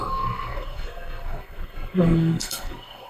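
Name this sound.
clicks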